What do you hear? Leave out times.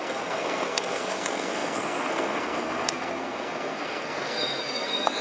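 Steady street traffic noise, with a few sharp clicks of wooden chess pieces being set down on a wooden board during blitz play.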